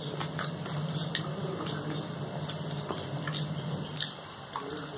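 Eating with the hands: chewing and biting, with fingers squishing and mixing rice on plates, and small scattered clicks and ticks over a steady low hum.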